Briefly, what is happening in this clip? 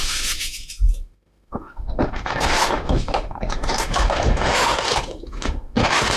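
Cardboard card box and foil pack wrappers being torn open and crinkled by hand, in irregular bursts with short pauses.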